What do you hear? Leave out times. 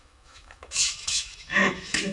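Badminton rallies: rackets hitting a shuttlecock in short, sharp taps at irregular intervals, over a steady low rumble.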